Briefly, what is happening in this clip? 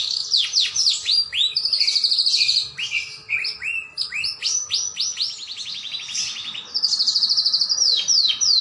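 Canary singing: long runs of rapid trilled and repeated chirping notes, broken by a few short pauses.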